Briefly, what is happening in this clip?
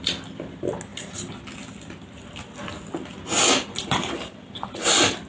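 Close-up eating sounds from people eating spicy noodles and poori: soft wet chewing and small mouth clicks.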